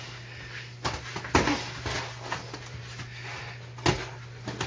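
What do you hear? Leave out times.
Boxing gloves thudding on bodies and headgear, with shuffling feet on foam mats, during a sparring exchange. There are about half a dozen irregular thuds.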